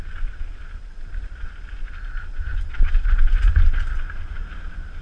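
Mountain bike riding fast down a rough dirt forest trail, heard from a helmet camera: wind rumbling on the microphone and the bike rattling over the ground, with two heavier knocks from bumps about three seconds in and just before four seconds.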